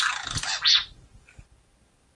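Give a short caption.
Lightsaber hilts being handled and reassembled.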